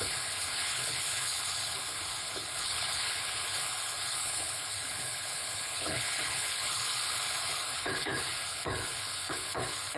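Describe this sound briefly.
Sliced peppers and onions sizzling as they fry in an aluminium pot, stirred with a wooden spoon.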